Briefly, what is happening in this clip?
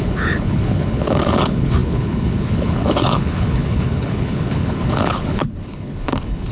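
Wind rumbling on the microphone, with scattered sharp clicks and scrapes.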